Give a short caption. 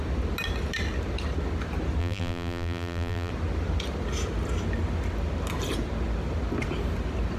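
Eating sounds: scattered sharp clinks and taps of a metal utensil against a white ceramic rice bowl and plate, about a dozen spread irregularly, with quieter mouth sounds of chewing between.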